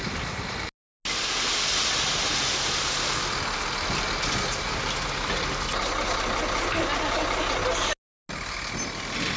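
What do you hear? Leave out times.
Heavy dump truck's diesel engine running while its tipper bed is raised and soil slides out of the back. The sound is steady and is broken by two brief silent gaps.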